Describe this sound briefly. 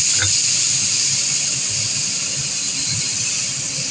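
A frying pan of grated bottle gourd in ghee hissing as milk is poured in.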